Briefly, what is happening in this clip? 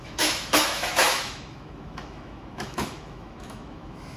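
Knocks, clicks and short sliding scrapes of a Ricoh MP C306 copier's parts being handled while the toner hopper housing is taken out.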